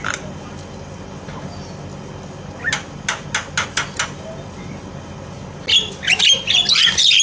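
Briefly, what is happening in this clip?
Javan myna calling. First come a few dry clicks and a short buzzy rattle.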